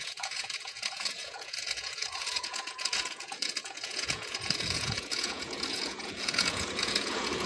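Measuring wheel rolling along a concrete sidewalk, its counter ticking in rapid clicks. A steady background noise grows louder over the last few seconds.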